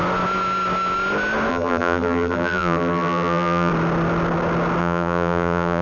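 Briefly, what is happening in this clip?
Car engine heard loud from inside the cabin as the car is driven hard on a track, its pitch climbing under throttle and dropping at each gear change.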